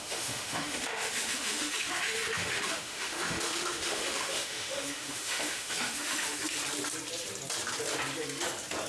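Knife cutting into the head of a large tuna: a run of short clicks and scrapes as the blade works through the flesh and bone, over a background of voices.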